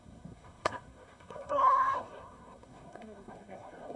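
A softball bat striking the pitched ball with a single sharp crack a little under a second in. About a second later comes a loud, high yell from a person, the loudest sound here, over distant talk.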